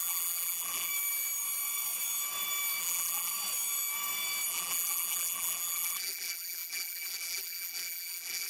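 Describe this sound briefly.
CNC router spindle running with a steady high-pitched whine while its bit cuts wooden parts.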